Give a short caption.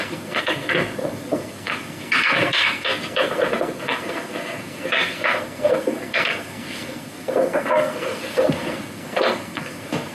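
A wooden kamishibai stage being closed up by hand: its small hinged doors are swung shut and latched, giving a run of irregular wooden and metal clicks and knocks.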